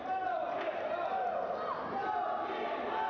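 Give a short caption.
Wrestling arena crowd shouting and yelling, many voices overlapping throughout.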